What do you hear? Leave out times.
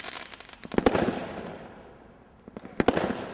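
Thunderstorm 61-shot combination Roman candle firework cake firing shot after shot.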